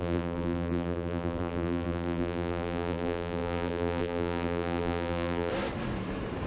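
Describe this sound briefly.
Dirt Super Late Model V8 race engine, heard from inside the cockpit under racing load.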